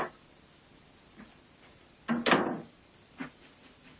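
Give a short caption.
A door and footsteps on a wooden floor as a man walks out of a room.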